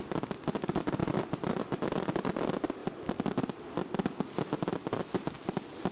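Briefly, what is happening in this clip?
Fireworks barrage: a dense, continuous run of cracks, pops and bangs from aerial bursts and crackling effects going off one after another without a break.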